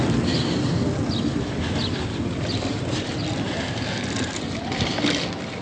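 Bicycle ridden over brick pavers and cobblestones: a steady rolling noise of the tyres on the stones.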